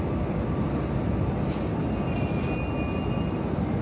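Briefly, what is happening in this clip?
Subway train running at speed: a steady rumble of wheels on rail.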